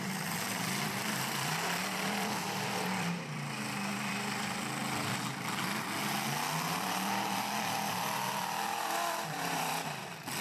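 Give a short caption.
Demolition derby pickup trucks' engines revving hard, pitch rising and falling over and over as they accelerate, back up and ram, with a few brief lulls.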